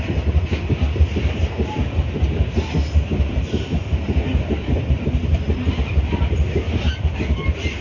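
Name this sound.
freight train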